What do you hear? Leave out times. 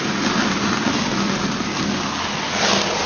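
Hay fire crackling and hissing under a wire grill basket of pork belly sizzling in the intense heat.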